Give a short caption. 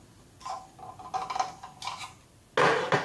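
Plastic food processor being assembled: a series of knocks and clicks as the lid is set and locked onto the bowl and the pusher is fitted into the feed tube.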